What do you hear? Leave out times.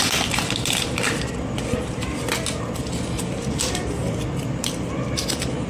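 Kinder Joy egg's plastic seal being peeled off and the toy's plastic wrapper and paper leaflet handled.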